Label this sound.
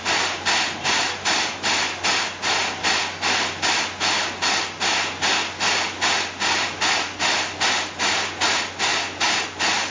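steam locomotive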